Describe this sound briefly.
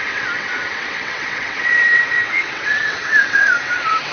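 A person whistling a slow, wandering tune in short held notes with small slides, over a steady background hiss.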